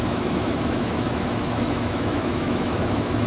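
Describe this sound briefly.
Steady rushing background noise with a faint low hum underneath, unchanging throughout, with no distinct knocks or clinks.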